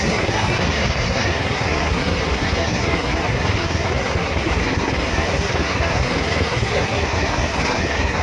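A vehicle engine idling close by, a steady rapid low throb with street noise over it.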